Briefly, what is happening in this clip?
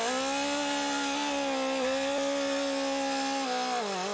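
Telehandler engine running, its pitch dipping and rising several times as the boom and hay grapple are worked to lift and move hay bales.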